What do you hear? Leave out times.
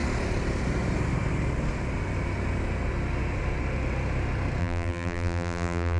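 Steady low rumble of a Honda Vision motor scooter being ridden along a road, engine and road noise with traffic around.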